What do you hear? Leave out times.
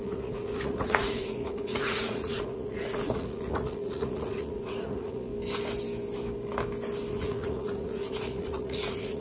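Pages of a thick hardcover photo book being turned and handled: irregular soft paper rustles and taps, over a faint steady hum.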